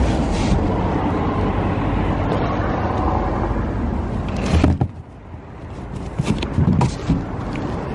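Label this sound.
enclosure lid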